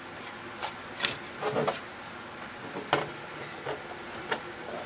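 Strips of glitter cardstock being handled and laid down on a table: light paper rustling with a scattered series of soft taps and clicks.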